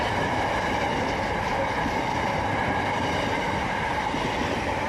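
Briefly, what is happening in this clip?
Freight train of container wagons passing close at speed: a steady, loud rumble and clickety-clack of steel wheels on the rails that carries on unbroken.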